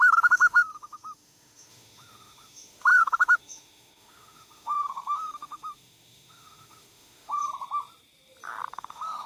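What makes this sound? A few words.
zebra dove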